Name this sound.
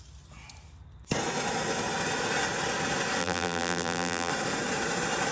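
heat gun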